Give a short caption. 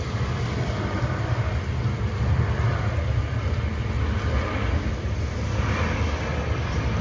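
Shallow sea water washing in over sand between black basalt rocks, with wind rumbling on the microphone.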